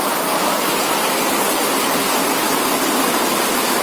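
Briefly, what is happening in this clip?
Heavy rain pouring down steadily as an even, unbroken hiss.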